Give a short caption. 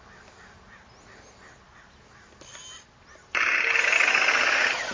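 Radio-controlled M1A1 Abrams toy tank driving on asphalt: the steady whine and rattle of its small electric motors, gearboxes and plastic tracks.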